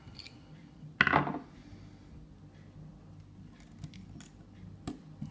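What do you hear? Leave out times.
Small metallic clicks and taps of a disassembled American Series 700 padlock being handled as its pins and pin-tumbler core are taken out onto a pinning mat.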